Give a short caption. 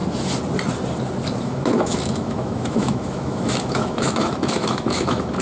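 Handling noise as a golf cart's rubber floor mat is lifted and pulled loose from the floorboard: scattered light clicks, knocks and scraping.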